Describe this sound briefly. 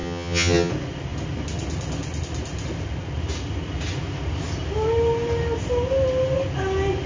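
A steady low hum under kitchen noises.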